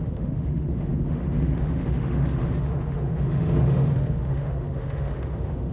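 Ariane 5 rocket climbing under full thrust: a steady low rumble from its main engine and solid boosters.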